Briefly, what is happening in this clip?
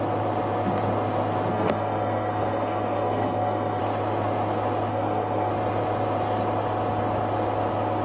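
Steady mechanical hum with a fainter higher tone, broken by three sharp cracks or knocks.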